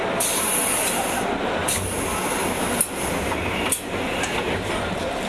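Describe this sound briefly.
Running noise of a 201 series electric train heard from inside motor car MoHa 201-199: a steady rumble of wheels on rail.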